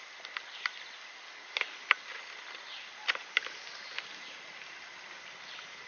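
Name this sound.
insects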